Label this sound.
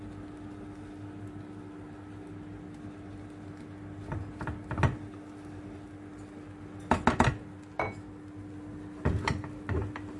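spatula and pan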